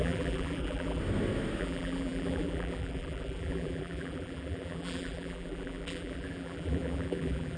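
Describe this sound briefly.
Steady low machinery rumble with a faint hum.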